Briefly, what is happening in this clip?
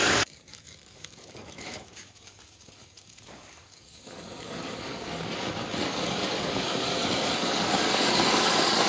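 Ground fountain fireworks (anar) spraying sparks with a loud, steady rushing hiss.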